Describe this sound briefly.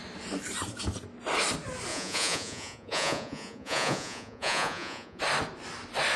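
A person blowing up a rubber balloon in a pumping rhythm.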